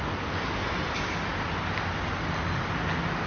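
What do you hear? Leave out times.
Steady motor-traffic noise, a constant roar with a low engine hum under it.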